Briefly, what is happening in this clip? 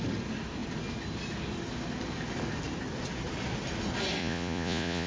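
Slow freight train of flatcars loaded with wooden sleepers rolling past.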